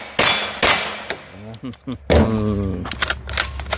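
CZ Scorpion EVO 3 carbine firing: three shots in quick succession, then one more about two seconds later, followed by a few light clicks.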